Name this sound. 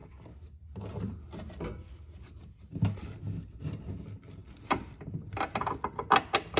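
ratchet wrench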